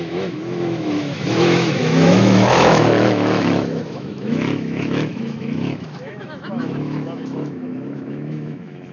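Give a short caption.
Two trophy trucks' V8 engines racing past at full throttle on a dirt course.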